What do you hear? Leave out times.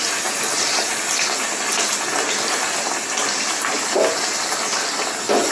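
Hot oil sizzling steadily as a pathir pheni deep-fries in a small iron kadai, with a few short clinks of a perforated steel ladle against the pan as it bastes the pastry.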